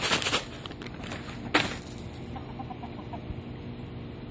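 Backyard chickens clucking softly in short, faint notes. A burst of crackling comes in the first half-second and a single sharp crack comes about two seconds in.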